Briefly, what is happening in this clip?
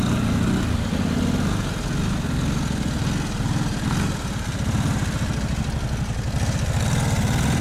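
Adventure motorcycle engine at low speed over rough ground, the throttle rising and falling.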